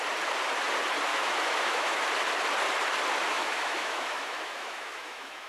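Steady rushing of running water, swelling slightly in the middle and easing off near the end.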